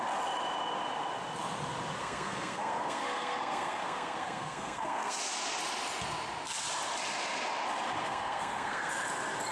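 Racquetball rally: the ball smacking off racquets and the court walls, sharp knocks over a steady, loud background noise in the enclosed court.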